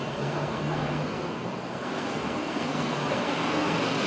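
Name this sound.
traffic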